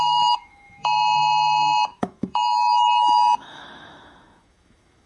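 Smartphone Wireless Emergency Alert tone sounding for a tornado warning: three loud, harsh beeps, each about a second long, with two brief clicks between the second and third.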